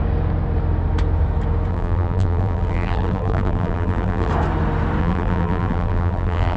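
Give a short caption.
Heavy diesel truck engine idling steadily under a haze of motorway traffic noise, with a few sharp clicks and light clatters of equipment being handled in a truck side locker.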